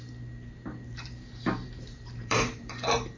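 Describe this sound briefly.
Someone eating steak and noodles: chewing.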